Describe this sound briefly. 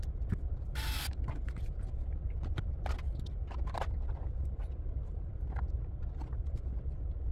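Hand work on an RC car chassis: a scatter of short scrapes, rustles and clicks from parts and small tools being handled, over a steady low hum.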